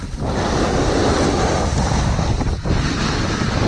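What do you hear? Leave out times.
Wind rushing over the microphone and a snowboard's edges scraping across snow during a downhill run.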